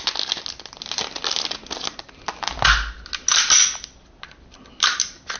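Small clear plastic parts bag crinkling as it is opened and the slide lock lever is taken out, then a few sharp clacks of handling as the airsoft pistol is picked up off the table.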